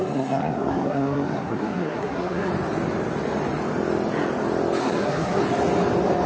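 Road traffic: motor vehicle engines running steadily close by.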